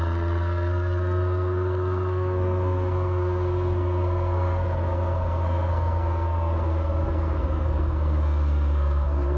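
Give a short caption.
MG TF's four-cylinder engine heard at the exhaust tailpipe while driving. The revs climb, hold and drop back a few times as the gears change, over a steady deep rumble.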